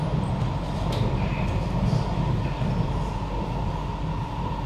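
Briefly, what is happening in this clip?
Kawasaki–CRRC Qingdao Sifang C151B metro train heard from inside the carriage while running between stations: a steady low rumble of wheels on the track under a single motor whine.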